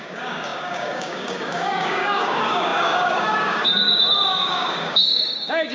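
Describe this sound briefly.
Voices chattering in a large gym hall.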